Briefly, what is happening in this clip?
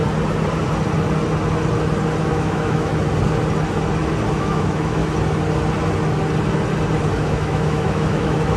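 Rice combine harvester's engine running steadily at a constant speed, with no revving.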